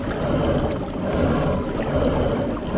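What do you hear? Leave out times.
Water trickling and rushing along the hull of a pedal-driven fishing kayak under way.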